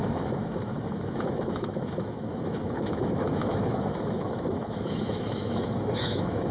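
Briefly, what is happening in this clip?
Car driving slowly on a gravel road, heard from inside the cabin: steady tyre and road noise with a fine crackle of gravel under the tyres.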